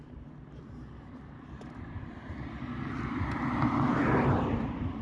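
A car driving past on the street, growing louder to a peak about three and a half seconds in and then fading away.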